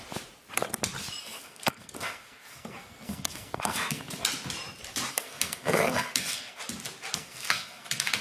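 Labrador puppy barking in a play attack, in short irregular bursts, with scuffling and sharp knocks of close contact throughout.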